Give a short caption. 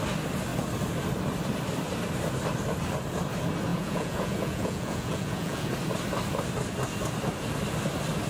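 Freight cars of a passing manifest train (covered hoppers, a boxcar and centerbeam flatcars) rolling by close up: a loud, steady rumble of steel wheels on rail with clacking at the rail joints.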